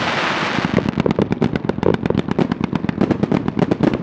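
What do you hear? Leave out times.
Dun Pai 100-shot professional 1.3G firework cake firing a rapid, continuous barrage of shots and shell bursts. Several swells of hissing rise over the volley along the way.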